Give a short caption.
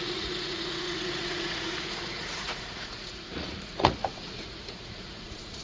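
2021 Kia Cerato's 2.0-litre four-cylinder petrol engine idling steadily with the bonnet open, a steady whine over the engine noise.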